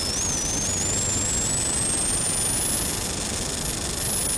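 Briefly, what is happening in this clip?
Steady faint hiss, like recording noise or static, with a few faint high whines, unchanging throughout; no engine or road sound stands out.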